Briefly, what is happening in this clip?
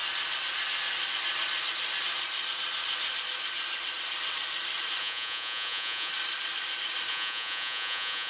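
HO scale model train running past: a steady mechanical whir and rolling rattle from the locomotives' motors and gears and the wheels on the rails.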